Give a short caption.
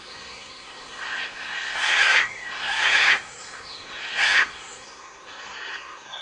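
Several birds chirping and calling.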